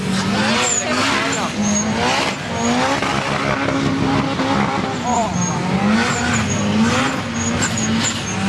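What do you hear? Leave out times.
High-boost turbocharged Toyota engine revving hard during a burnout, its pitch repeatedly rising and falling as the throttle is worked. The rear tyres are screeching as they spin against the track.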